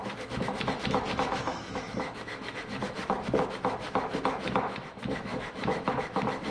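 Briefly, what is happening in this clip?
Sandpaper on a hand sanding block rubbed back and forth over plywood.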